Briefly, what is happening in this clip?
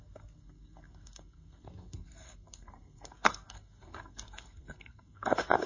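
Cardboard retail box handled by hand.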